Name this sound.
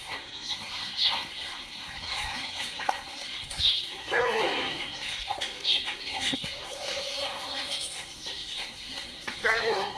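dog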